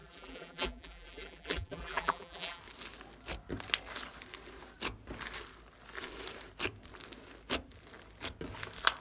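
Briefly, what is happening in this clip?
Hands squeezing, pressing and stretching glossy slime with glitter and beads mixed in: a dense run of sticky clicks, pops and crackles.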